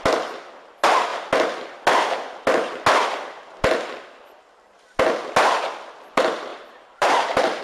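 A 120-shot roman candle firework cake firing shot after shot: about fifteen sharp bangs at uneven intervals, each trailing off as it fades, with a pause of about a second near the middle.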